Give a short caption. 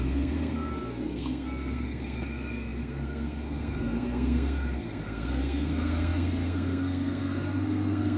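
Diesel wheel loaders working a stockpile, engines running with the load rising and falling several times.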